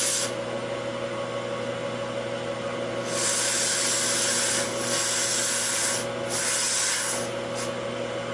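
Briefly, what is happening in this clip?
Bridgeport milling machine running steadily with a steady hum as a dovetail cutter cuts the rear sight dovetail in a 1911 pistol slide. About six loud hissing blasts of compressed air from a blow gun clear the chips.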